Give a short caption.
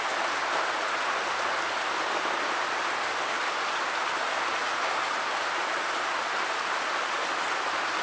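Steady rain falling on wet concrete ground, an even hiss.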